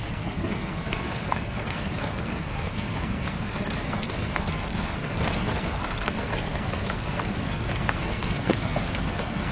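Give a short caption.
Raw prawns being peeled by hand over a bowl of water.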